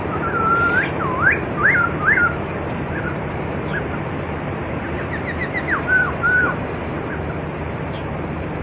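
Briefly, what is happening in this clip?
Black-throated laughingthrush singing: three bouts of clear, slurred whistles that swoop up and down, over a steady background hiss.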